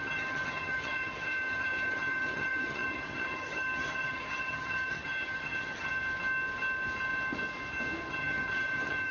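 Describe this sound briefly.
Freight train boxcars rolling past on the rails with a steady rumble and clickety-clack of wheels over the track. A grade-crossing warning bell rings steadily over it, holding the same high tones throughout.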